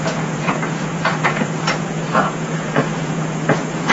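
A series of light, irregular clicks and ticks, about eight in four seconds with no steady rhythm, over a faint steady hum.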